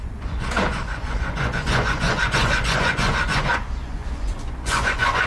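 Round file rasping back and forth across a red deer antler nock on a longbow tip, cutting the string groove. Quick repeated strokes start about half a second in and run for about three seconds, stop, then start again near the end.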